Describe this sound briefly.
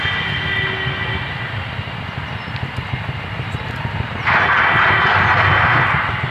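Outdoor background noise with a steady low rumble and faint high tones.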